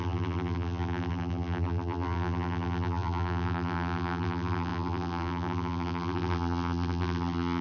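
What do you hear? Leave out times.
Vintage truck engine running as it pulls away.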